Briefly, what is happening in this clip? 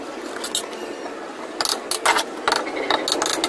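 Bricklaying with a steel trowel: mortar scooped and scraped from a tub and spread on hollow clay bricks, with irregular clusters of sharp scrapes, clinks and taps.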